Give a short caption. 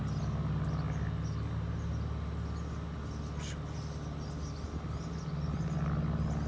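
Outdoor ambience: a steady low mechanical hum that swells and fades a few times, with scattered short high chirps over it.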